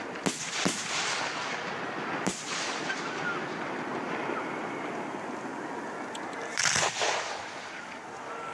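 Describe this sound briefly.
Fireworks display.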